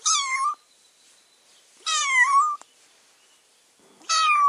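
Cat meowing: three short, high meows about two seconds apart, each under a second long.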